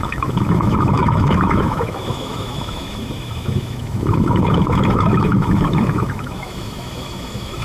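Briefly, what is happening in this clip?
Scuba diver breathing through a regulator underwater: a short hissing inhale.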